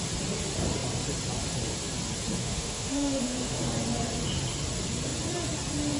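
Steam tank locomotive standing at the platform, leaking steam with a steady hiss.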